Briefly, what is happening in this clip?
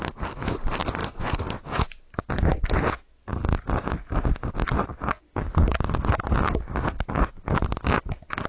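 Plastic syringes with needles worked right against a recorder's foam microphone windscreens: close crackly scratching and sharp clicks in uneven bursts, with a few short pauses.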